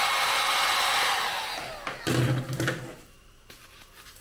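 Chicago Electric heat gun blowing hot air into a nylon pouch to soften a plastic insert, then switched off and winding down over about a second. About two seconds in, a single loud knock as it is set down on the bench, followed by faint handling.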